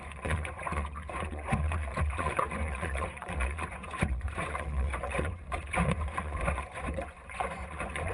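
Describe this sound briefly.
Optimist dinghy sailing in a fresh breeze, heard from a camera fixed in the bow: water splashing and gurgling against the hull, with irregular small slaps, over a steady low rumble of wind on the microphone.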